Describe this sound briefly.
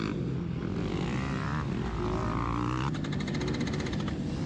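Dirt bike engine running, its revs rising and falling.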